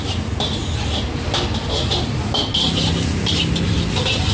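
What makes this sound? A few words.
cooking utensils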